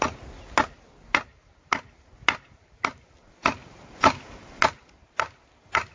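A piece of wood striking the back of a billhook blade, about two strikes a second, each a sharp knock, driving the blade down into the cut top of a quince stub to split it for a cleft graft. Wood is used instead of a metal hammer so that iron does not strike iron.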